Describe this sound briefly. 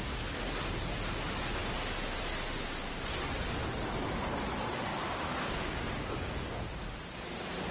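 An airliner hitting and skidding along river water.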